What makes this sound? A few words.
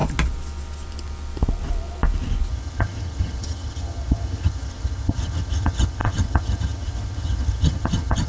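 oil pastel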